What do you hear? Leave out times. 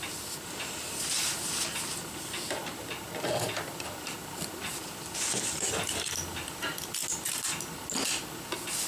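Crinkly lightweight ripstop nylon rustling as it is smoothed and positioned under a sewing machine's presser foot, with small sharp clicks scattered through.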